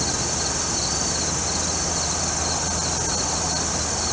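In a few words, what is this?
insects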